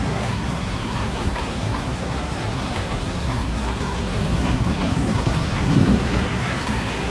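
Heavy rain falling steadily in a storm, with scattered drops pattering and a low rumble underneath that swells about five and a half seconds in.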